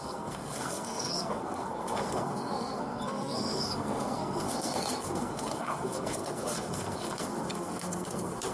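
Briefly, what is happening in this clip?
Young pigeons flapping and fluttering their wings in short bursts of sharp clicks as they are caught and held, with thin high chirps scattered through, over a steady background hiss.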